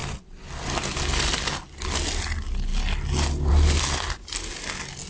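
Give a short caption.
Hands crunching and scrunching a heap of dry soap shavings: a dense, continuous crackle of brittle flakes rubbing and snapping.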